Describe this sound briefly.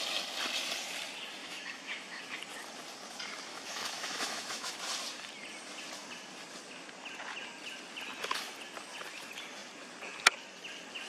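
Rustling of dry leaf litter with scattered sharp clicks and snaps.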